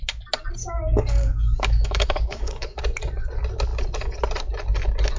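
PH1 Phillips screwdriver backing small screws out of an HP laptop's bottom case: a run of light clicks and ticks as the tip works the screws and taps the case.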